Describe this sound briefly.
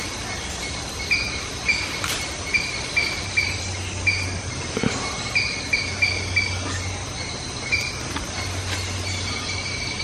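Forest ambience: insects droning steadily at a high pitch.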